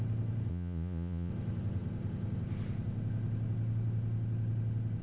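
Diesel engine of a straight truck, heard from inside the cab, held at raised revs (about 1100 to 1500 rpm) while the air compressor builds tank pressure toward governor cutout. About two and a half seconds in there is a brief faint hiss of air, and the engine note eases near the end.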